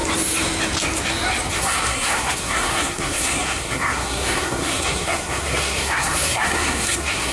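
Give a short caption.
Šarplaninac (Sharr mountain dog) puppies panting and scuffling as they play-fight.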